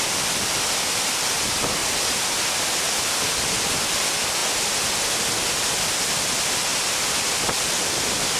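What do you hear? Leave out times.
Muskrat Falls on the Churchill River: the loud, steady rush of a large waterfall and its whitewater rapids.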